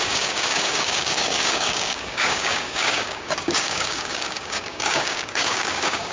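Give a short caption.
Thin clear plastic bag of plastic-wrapped toilet paper rolls crinkling as it is handled.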